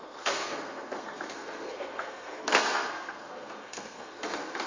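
Foosball table in play: sharp knocks as the hard ball is struck by the rod figures and hits the table, one about half a second in and the loudest near three seconds in, then more clatter near the end, over murmuring voices in the hall.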